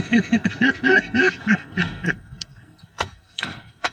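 A man laughing hard in rhythmic 'ha-ha-ha' pulses, about four a second, for about two seconds. After it fades, two sharp knocks follow, about a second apart.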